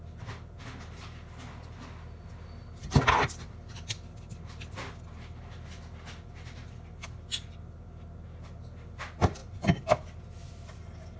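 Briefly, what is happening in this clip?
A bullet-style personal blender runs steadily.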